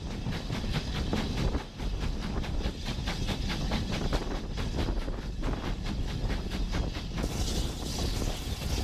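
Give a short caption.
Steam-hauled passenger train running along the line, heard from outside a carriage window, with heavy wind buffeting the microphone.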